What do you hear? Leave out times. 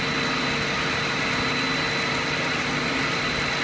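HDPE raffia tape stretching plant running: a steady machine hum and hiss with constant high whining tones.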